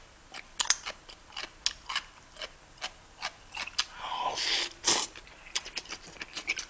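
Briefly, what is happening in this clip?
Close-up eating sounds: wet chewing and smacking clicks while fish cake and noodles are eaten.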